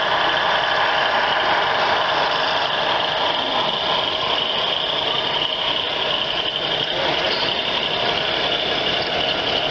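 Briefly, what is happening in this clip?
Steady diesel engine rumble from a model diesel locomotive's sound system, running without a break as the train moves along the layout.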